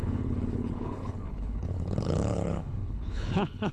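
Suzuki V-Strom motorcycle engine running steadily while riding a rough gravel road, with wind and road noise. A brief rising-and-falling pitched sound comes about two seconds in, and short voice sounds come near the end.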